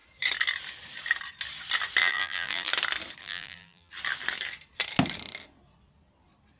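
Aerosol spray paint can in use: rattling and clinking as it is shaken and sprayed, in several bursts of a second or more. A knock follows about four and a half seconds in as a can is set down on the board.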